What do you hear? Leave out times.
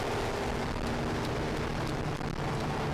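Acura NSX's mid-mounted V6 running hard at track speed, heard from inside the cabin, its pitch climbing and falling as the car accelerates and lifts through the corners.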